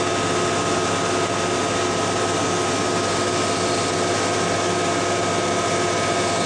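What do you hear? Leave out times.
CNC milling machine cutting an aluminium part under flood coolant: a steady spindle whine with the hiss of coolant spraying against the enclosure.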